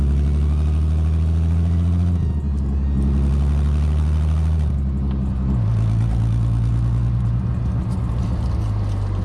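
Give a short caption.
Exhaust note of a Corrado's swapped-in 3.6-litre VR6 (BLV), running through a custom exhaust with a Magnaflow muffler, heard at the tailpipe while the car is driven. Mostly a steady drone at part throttle.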